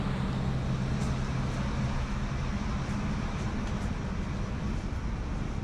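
Steady street traffic noise with the low, even hum of a large vehicle's engine, which fades out about halfway through.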